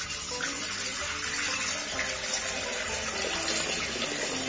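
Water pouring in a steady stream into a glass fish bowl, splashing and bubbling into the water gathering at the bottom.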